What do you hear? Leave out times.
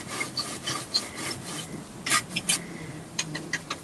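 Paintbrush bristles scratching and dabbing faintly on a metal file cabinet drawer.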